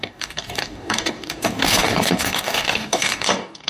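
Keys jangling on a keyring and clicking in the lock of a metal post office box, a quick run of clinks and rattles, as the small box door is unlocked and swung open.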